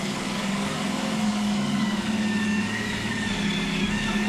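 Cordless drill running steadily under load against the sheet-metal side of a stove as an L bracket is fastened: a motor whine over a harsh, dense noise.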